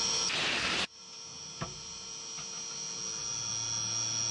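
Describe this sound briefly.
CNC milling machine cutting aluminium: a 10 mm flat end mill spinning at 7000 rpm on an outside contour pass, giving a steady high-pitched whine over a flood-coolant hiss.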